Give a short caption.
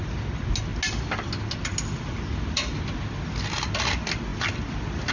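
Scattered light clicks and taps of small pieces being handled by hand.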